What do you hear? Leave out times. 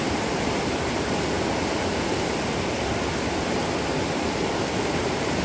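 Steady rush of a shallow, rocky river flowing around boulders.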